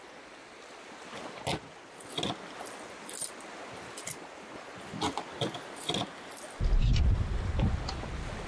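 Keys jangling and the lock of a camper van's outside storage hatch clicking as it is unlocked and opened: a run of sharp clicks and rattles. From about six and a half seconds in there is a low rumble.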